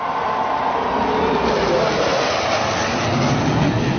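Loud, steady jet noise from a four-plane military formation flyover, with a cheering stadium crowd mixed in.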